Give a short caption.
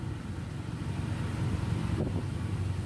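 Steady engine and road rumble of a moving vehicle, heard from inside it, with a few faint clicks along the way.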